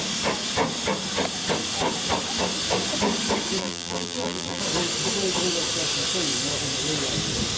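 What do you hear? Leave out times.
Steam hissing steadily from a standing GWR Hall-class 4-6-0 steam locomotive.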